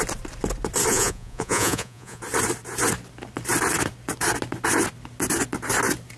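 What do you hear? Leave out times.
Pencil scratching on paper in short, irregular drawing strokes.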